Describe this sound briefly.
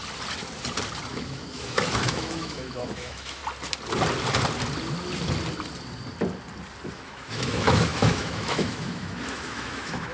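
Shallow river water splashing and sloshing as a person wades in with the red float of a submersible pump, with scattered knocks.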